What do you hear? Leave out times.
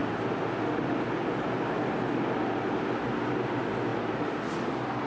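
Steady mechanical background noise with a faint low hum, even throughout with no distinct knocks or changes.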